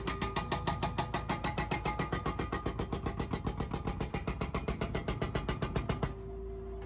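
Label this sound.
hydraulic breaker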